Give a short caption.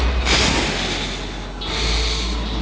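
A man breathing hard while holding a forearm plank.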